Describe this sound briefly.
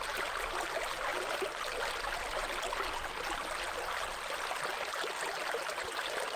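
Shallow stream running over rocks: a steady rush and babble of water with many small splashes and gurgles.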